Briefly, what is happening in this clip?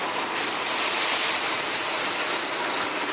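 Steady noise of a sportfishing yacht's engines running, mixed with water rushing past the hull, with no breaks.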